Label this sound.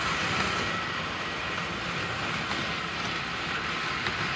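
model train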